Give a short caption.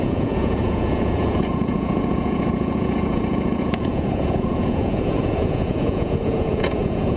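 Victory High Ball motorcycle's 106-cubic-inch V-twin engine running on the move, recorded up close from the handlebars.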